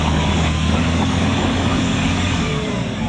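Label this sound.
engine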